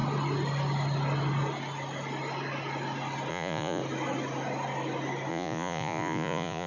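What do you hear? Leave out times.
Truck engine running with a steady drone heard from inside the cab, over a wash of road and engine noise.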